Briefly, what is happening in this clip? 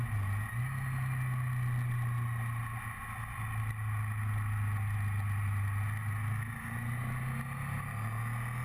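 Ducati ST4S's 996 cc L-twin engine running under way, heard from the handlebars.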